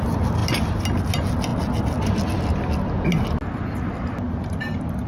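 A knife and fork scraping and clinking on a plate a few times, the loudest clink about three seconds in, over a steady low rumble in the background.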